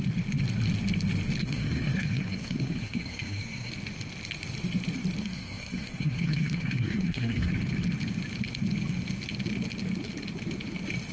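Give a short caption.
Underwater ambience recorded on a dive.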